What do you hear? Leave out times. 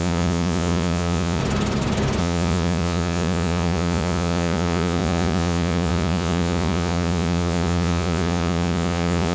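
Bell helicopter in flight: the steady drone of its engine and main rotor, with a thin steady whine above it.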